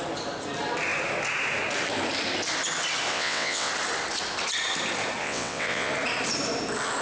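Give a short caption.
Table tennis ball clicking off bats and table during a rally, over a steady murmur of voices in a large hall.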